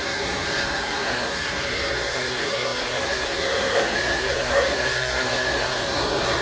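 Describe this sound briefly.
Electric dog-grooming clippers running with a steady buzz as they cut the dog's fur.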